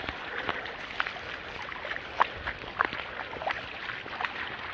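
Sneakered footsteps wading through ankle-deep floodwater, a splash with each step, roughly one or two a second, over a steady rush of flowing water.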